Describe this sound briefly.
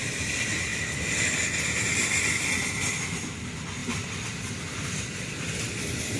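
A rake of PKP Intercity passenger coaches rolling slowly along the track during shunting, with a steady rumble of wheels on rail.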